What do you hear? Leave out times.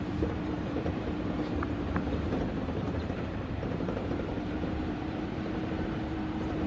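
Off-road vehicle driving slowly over a rough dirt track: a steady engine drone under the rattle and jolting of the body over the ruts, with a few sharp knocks.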